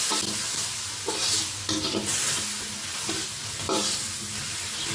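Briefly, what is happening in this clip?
Minced onion and garlic sizzling in a hot wok, with a metal spatula scraping and clacking against the pan as they are stirred.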